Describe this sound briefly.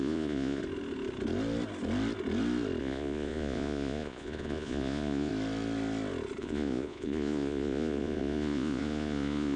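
2019 KTM 300 XC's two-stroke single-cylinder engine being ridden on the throttle, its pitch rising and falling continually as the rider rolls the throttle on and off.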